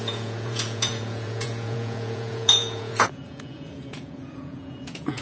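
Metal spoon clinking against a small kadai several times over a steady low hum, the last two clinks the loudest; hum and clinks cut off abruptly about three seconds in, leaving a quieter background with a few faint clicks.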